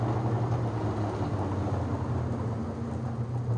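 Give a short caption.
Converted treadmill's drive motor turning two side-by-side sanding belts, a steady hum with belt rumble, on a tracking test where the belts are not yet running straight.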